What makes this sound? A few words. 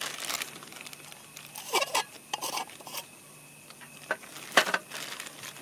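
packaging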